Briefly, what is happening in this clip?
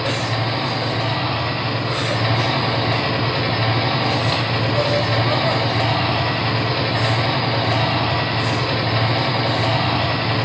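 A steady, loud low rumble with an even hiss over it, engine-like and unchanging throughout.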